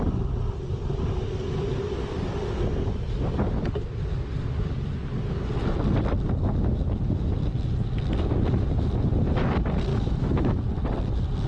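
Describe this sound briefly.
Wind rushing over the microphone of a bike-mounted camera while riding, mixed with the steady noise of road traffic.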